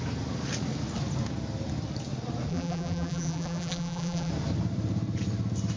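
A motor engine running steadily with a low, even rumble, growing louder about four and a half seconds in.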